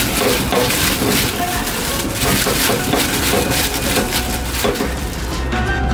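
Cubed cucumber being tossed by hand in a glass bowl: a run of soft clattering and rustling from the pieces and the plastic glove, with a few sharper knocks against the glass.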